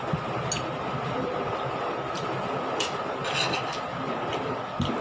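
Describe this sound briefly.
Spoons and forks clinking against plates and glasses at a meal table, a handful of short light clinks over a steady background hum.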